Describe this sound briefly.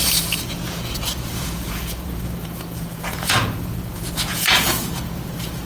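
Paper workbook pages being handled and turned by hand.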